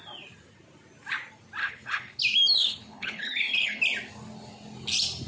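Oriental magpie-robin (kacer) singing: after a faint downward whistle, a run of loud, varied whistled and sweeping notes begins about a second in.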